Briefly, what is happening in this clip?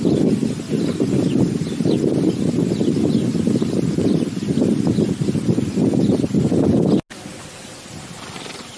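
Horse standing.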